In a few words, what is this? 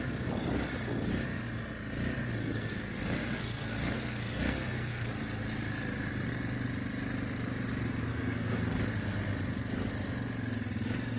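ATV engine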